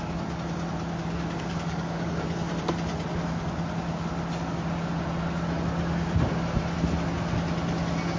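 Freight train of hopper cars on the tracks below, a steady rumble with a constant low diesel engine hum, and a couple of clanks about six to six and a half seconds in.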